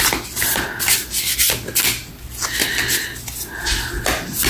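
A deck of thin, glossy tarot cards being shuffled by hand: a run of light, irregular card slaps and slides as packets are passed from hand to hand.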